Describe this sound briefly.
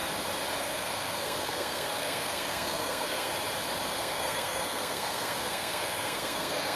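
Handheld hair dryer running steadily on wet hair, a constant rushing blow of air.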